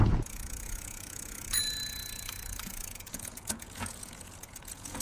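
A bicycle bell rings once about one and a half seconds in and rings on for about a second as it fades, followed by a scattering of light clicks.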